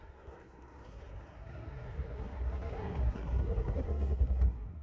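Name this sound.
snowmobile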